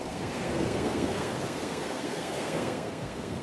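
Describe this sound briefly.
Ocean surf.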